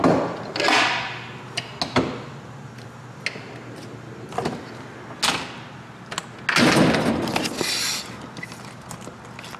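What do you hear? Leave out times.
Metal pliers clinking and clattering as a toolbox drawer full of pliers is rummaged through.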